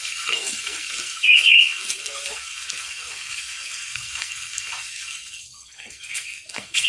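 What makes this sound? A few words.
garden hose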